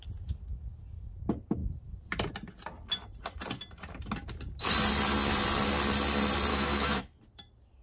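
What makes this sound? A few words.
cordless ratchet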